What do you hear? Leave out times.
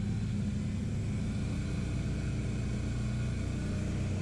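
TGB Blade 1000 quad's engine running continuously while riding on a gravel track, its pitch rising and falling gently with the throttle, over a steady rumble of tyre and road noise.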